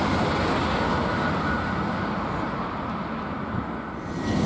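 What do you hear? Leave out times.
High-speed electric trains passing at speed: two long rushes of wheel, rail and air noise.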